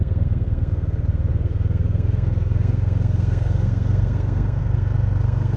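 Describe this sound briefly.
Small motorbike engine running under way, with wind rumbling on the microphone.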